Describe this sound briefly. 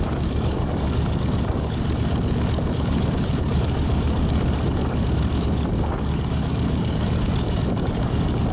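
B-25 Mitchell bomber's Wright R-2600 twin-row radial engine idling steadily on the ground during warm-up, its propeller turning, a dense low sound of rapid firing pulses.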